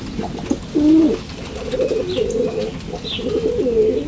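Domestic pigeons cooing: low, wavering coos from about a second in, several birds overlapping toward the end, with a few faint high chirps over them.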